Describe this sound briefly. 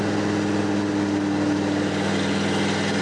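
1994 Ford F-150's 5.0-litre V8 running steadily while driving on a wet road, heard from inside the cab, with tyre and road hiss underneath.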